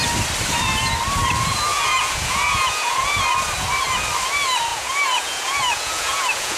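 A gull calling a quick run of about a dozen short yelping calls, each rising and falling, about two a second, over the steady rush of a creek waterfall.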